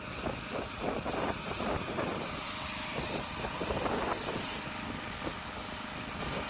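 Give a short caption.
Electric shearing handpiece running with a steady buzz while shearing llama fleece.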